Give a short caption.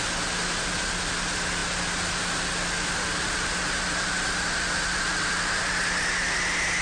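Steady hiss of static-like noise over a low hum.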